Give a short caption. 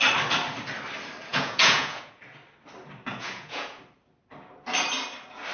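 A wooden table panel and its metal leg frame being handled and set up.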